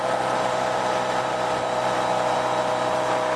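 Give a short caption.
Motorcycle engine running while riding, heard from the bike, its note falling slowly as it eases off, with wind and road rush.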